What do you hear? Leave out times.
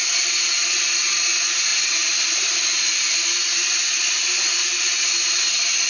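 Eachine H8C mini quadcopter hovering, its four small motors and propellers giving a steady high buzzing whine over a hiss. The pitch wavers briefly a few times as the throttle is adjusted.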